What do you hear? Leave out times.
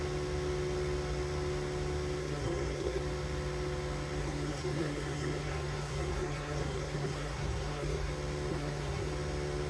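A car idling while stopped, heard from inside its cabin: a steady low hum with a faint hiss underneath, unchanging throughout.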